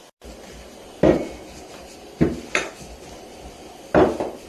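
Four sharp knocks and clinks of kitchenware, each with a short ring, the loudest about a second in and near the end.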